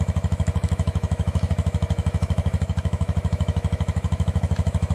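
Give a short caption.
An engine idling steadily.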